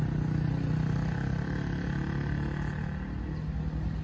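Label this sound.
vehicle engine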